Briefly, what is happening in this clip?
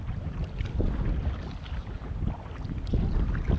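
Kayak paddling: a double-bladed paddle dipping on alternate sides with small splashes and drips. A low wind rumble on the microphone swells and fades throughout.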